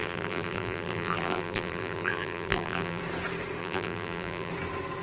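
Steel ladle stirring thick masala in a steel kadai, scraping and knocking against the pan in a few sharp, irregular clicks. A steady hum runs underneath.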